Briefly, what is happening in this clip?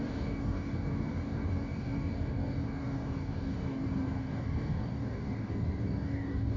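City bus heard from inside the cabin while driving: drivetrain rumble with a whine that slowly falls in pitch as the bus eases off.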